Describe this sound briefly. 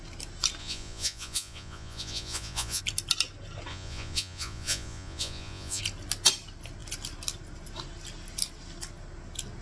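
Crisp fried shell of a deep-fried giant freshwater prawn cracking and snapping as it is peeled apart by hand, close to the microphone: a long irregular run of sharp clicks and crunches.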